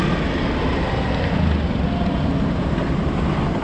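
Steady low rumble of slow, congested city traffic heard from a riding scooter, with the Suzuki Access 125's engine running and some wind on the action camera's microphone.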